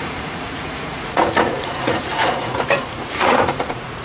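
Foil-lined metal baking pan being slid off an oven rack and set down on a gas stovetop grate: several clanks and scrapes, the loudest about three and a half seconds in, over a light sizzle from the hot fish.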